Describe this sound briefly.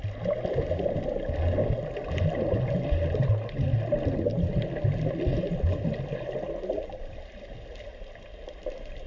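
Muffled underwater water noise heard through a GoPro Hero4's waterproof housing while swimming.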